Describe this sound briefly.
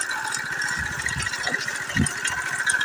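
Small engine of a moving vehicle running steadily with an even, fast pulse.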